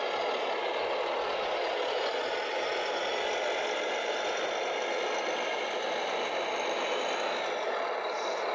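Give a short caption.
Radio-controlled scale wheel loader working gravel: a steady mechanical whine and engine-like hum whose pitch rises and falls several times as it drives and works its bucket.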